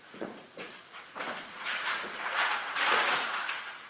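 Handling noises at an iron hand printing press as a print is being set up: a few light knocks, then about two and a half seconds of rustling, scraping noise, loudest about three seconds in.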